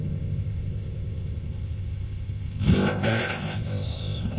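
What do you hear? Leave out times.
A heavily modified 2009 Subaru Forester's turbocharged flat-four engine idles quietly with two light blips of the throttle.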